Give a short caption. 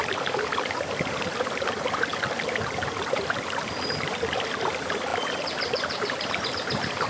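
Water flowing over a waterfall: a steady, splashing rush.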